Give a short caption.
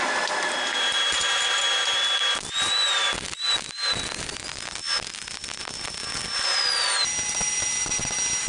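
A run of workshop tool sounds in quick succession.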